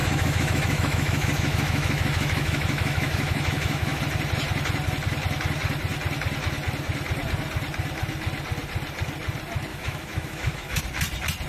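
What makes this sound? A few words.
band saw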